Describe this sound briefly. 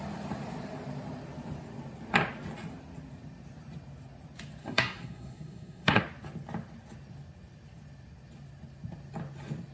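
Small cut walnut blocks being set down and shuffled into a row on a wooden workbench: light wooden knocks and clacks, about eight of them at irregular intervals, over a steady low hum.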